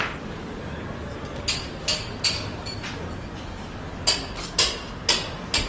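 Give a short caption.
Pedestrian street ambience: a steady background hum and murmur.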